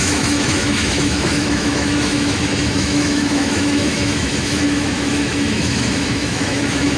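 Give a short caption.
Loaded tank cars of a long freight train rolling past, with steady wheel-and-rail noise and a steady low tone underneath.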